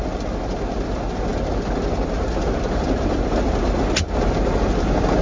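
Rain falling on the roof and windows of a car, heard from inside the cabin as a steady noise that slowly grows louder. A single sharp click comes a little over three and a half seconds in.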